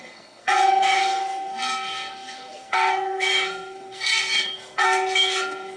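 A bell struck three times, about two seconds apart, each stroke ringing on and slowly fading before the next. The sound cuts off suddenly just after the third stroke.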